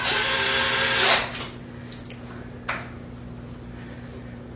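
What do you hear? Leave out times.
Cordless drill driving a screw into a chair leg.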